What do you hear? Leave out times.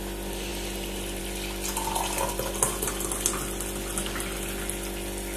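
Coffee poured from a glass French press into a mug.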